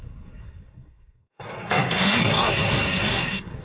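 Horse-race starting gate springing open with a sudden crash, the starting bell ringing over track noise for about a second and a half, then cutting off; it signals the start of the race. Before it, low track noise fades to a brief silence.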